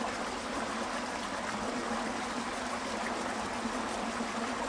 三芝區古庄里, New Taipei City - Irrigation waterway
Irrigation waterway
Zoom H4n+ Rode NT4